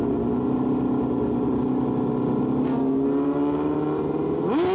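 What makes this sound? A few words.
motorcycle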